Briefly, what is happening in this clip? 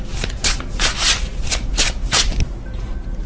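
A tarot deck being shuffled by hand.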